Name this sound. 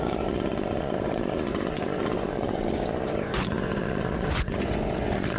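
chainsaw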